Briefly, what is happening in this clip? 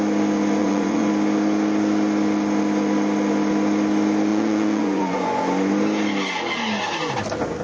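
Nissan 300ZX's twin-turbo 3.0-litre V6 heard from inside the cabin.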